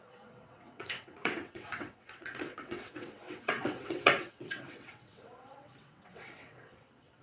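Fingers scraping and pressing food across a disposable paper plate: a run of short crackly scrapes and taps that builds for about four seconds, loudest just past the middle, then fades.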